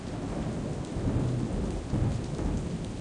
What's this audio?
Sudden thunder during a tropical storm. Recorded in Kuala Lumpur, Malaysia, with a Zoom H6.